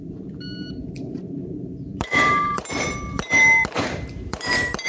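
A shot timer beeps once. About a second later a pistol fires a fast string of about seven shots, each followed by the ring of a struck steel plate.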